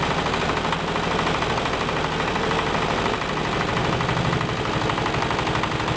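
Mangosteen-peel crushing machine driven by an 8 HP diesel engine, running steadily and chopping dried mangosteen peel with steel blades: a loud, fast, even mechanical clatter. A short loud burst comes right at the start.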